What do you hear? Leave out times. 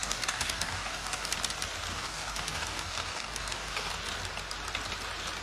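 HO scale model trains running over KATO Unitrack track and a model truss bridge.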